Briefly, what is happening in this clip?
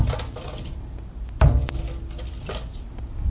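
Knocks against a stainless steel sink basin.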